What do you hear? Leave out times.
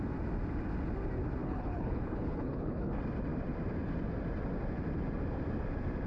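Electric motorcycle's 72-volt 3000-watt motor with integrated four-speed gearbox whining under acceleration.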